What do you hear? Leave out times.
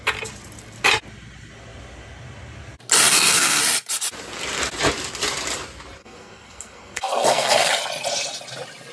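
Toilet being flushed: water rushing and swirling through the bowl in several separate stretches.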